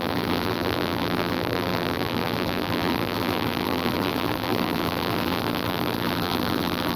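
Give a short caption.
Capibaribe River in flood, its swollen muddy water rushing steadily over and around rocks.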